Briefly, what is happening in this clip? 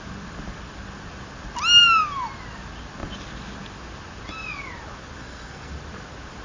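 A four-week-old kitten meowing.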